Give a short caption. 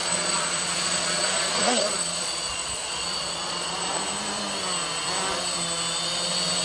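MultiWii QuadX quadcopter's four motors and propellers buzzing in a hover, with brief surges in pitch as the craft wobbles.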